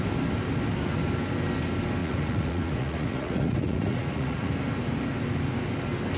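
Intercity passenger coaches rolling slowly on the rails of a ferry's enclosed train deck, a steady low rumble. The rumble swells louder for about half a second some three and a half seconds in.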